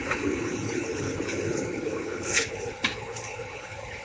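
Steady rushing of a stream's running water, thinning out after about three seconds, with two sharp clicks of something knocking on stones about two and a half and three seconds in.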